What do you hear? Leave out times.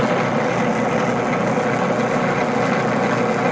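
Metal lathe running steadily in back gear, its motor and gear train giving an even hum with a steady tone, during single-point thread-cutting passes.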